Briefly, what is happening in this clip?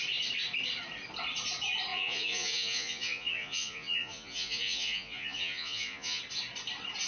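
Budgerigars chirping and chattering.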